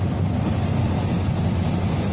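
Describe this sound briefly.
Cabin noise inside a Cessna 208B Grand Caravan in flight: its single turboprop engine and propeller running as a steady, loud, low drone, with a thin high-pitched whine held on top.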